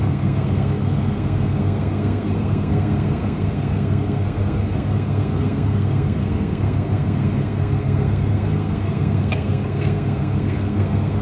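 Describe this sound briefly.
A steady low mechanical hum that does not change.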